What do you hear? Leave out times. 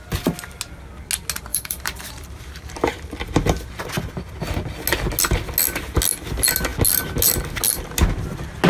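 Metal clinks and knocks from hand tools and the steel parts of an old Endo EWF-9 spring balance being dismantled.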